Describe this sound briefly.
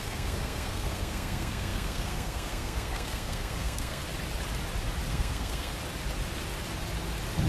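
Steady rain falling, an even hiss with scattered drops.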